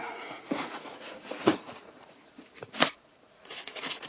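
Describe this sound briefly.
A box cutter slicing along the packing tape of a cardboard box, with sharp clicks and scratchy rustling of cardboard and tape as the box is handled.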